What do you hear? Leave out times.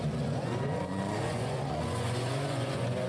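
Engines of several six-cylinder demolition derby cars revving at once, their pitches rising and falling as they drive and spin their wheels in the mud.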